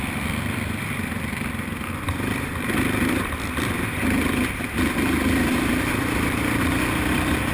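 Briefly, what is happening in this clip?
Racing quad (ATV) engine noise, the revs rising and falling repeatedly with the throttle.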